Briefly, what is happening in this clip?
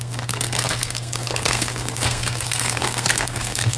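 Clear plastic kit bag crinkling and rustling irregularly as a plastic model kit sprue is slid out of it.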